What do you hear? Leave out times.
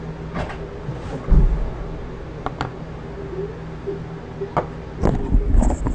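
Handling noise from a gaming headset.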